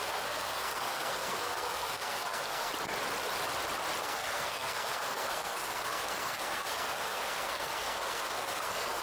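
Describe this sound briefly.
Fast, shallow river water rushing steadily over rapids.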